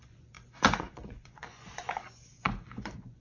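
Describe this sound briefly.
Rubber stamp being re-inked and pressed again in a Stamparatus stamp-positioning tool: an ink pad dabbed against the stamp and the tool's hinged plate brought down onto a silicone mat.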